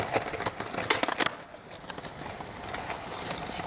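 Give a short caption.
Skateboard wheels rolling over concrete pavement through a street line, with several sharp clacks of the board popping and landing.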